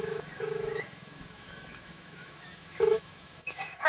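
Telephone ringback tone heard through a mobile phone's speaker: a double ring of two short steady beeps, then the next double ring starting about three seconds in. The call is ringing and has not yet been answered.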